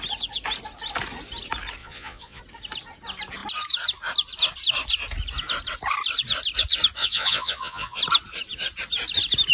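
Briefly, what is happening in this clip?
A brood of ducklings peeping: rapid, high-pitched chirps running on without pause, with a few lower calls mixed in.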